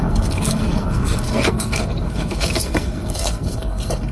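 Close-miked chewing of fried chicken and fries, with scattered short, soft mouth clicks and smacks.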